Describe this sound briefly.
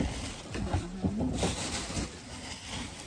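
Plastic shopping bag rustling and crinkling as it is handled.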